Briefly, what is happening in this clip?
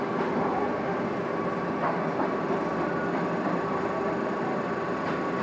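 CTC (crush-tear-curl) tea-processing machines running: electric motors and belt-driven rollers making a steady mechanical din with a constant hum and a higher whine over it.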